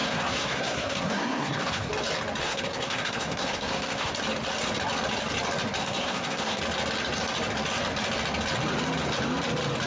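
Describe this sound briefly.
Loud drag-race car engines running at the strip, with a dense roar of exhaust throughout.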